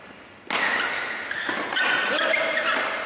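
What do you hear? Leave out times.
Badminton rally.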